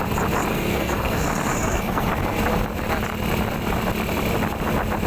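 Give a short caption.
Motorcycle engine running steadily while riding in third gear, a steady hum under broad wind and road noise.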